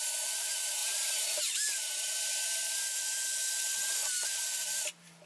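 Power drill spinning a polishing pad against the steel axe head: a steady high motor whine over a loud hiss of rubbing. It dips briefly about one and a half seconds in, then stops suddenly near the end.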